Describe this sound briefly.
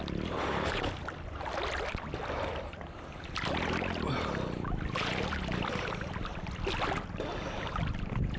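Choppy seawater sloshing and splashing around an action camera held at the water's surface by a swimmer, with the level rising and falling as small waves wash past.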